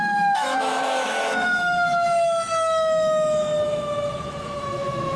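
Fire truck's mechanical siren winding down, its pitch falling slowly and steadily. A short burst of noise cuts in about half a second in.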